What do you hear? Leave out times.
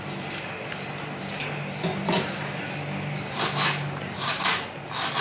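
Chef's knife chopping a green chile on a plastic cutting board.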